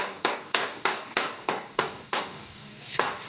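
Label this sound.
pounding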